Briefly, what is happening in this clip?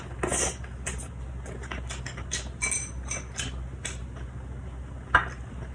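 Metal chopsticks clinking and scraping against a small bowl of dipping sauce: scattered light taps and clicks.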